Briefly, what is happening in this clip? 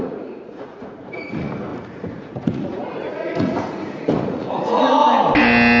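Thuds and bounces of a person jumping on trampolines and landing on padded mats.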